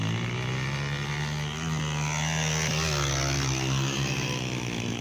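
Small motorcycle engines running hard under full throttle, a steady loud drone whose pitch shifts a little as the bikes accelerate past.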